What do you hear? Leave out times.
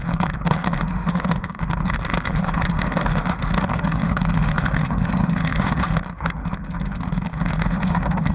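Steady, loud ride noise of a bike travelling along a dirt trail, picked up by a camera mounted on it.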